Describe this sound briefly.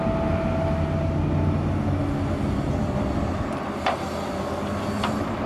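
Hitachi Zaxis 350 hydraulic excavator working: diesel engine and hydraulics running steadily, with a whine that comes and goes as it digs and swings.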